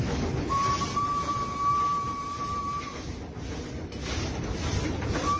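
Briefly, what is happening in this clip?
Two long, steady single-note train whistle blasts.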